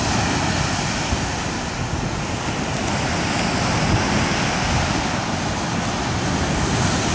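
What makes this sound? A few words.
ocean waves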